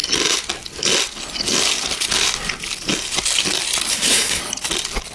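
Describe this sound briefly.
Close-miked crunching of Doritos tortilla chips being chewed.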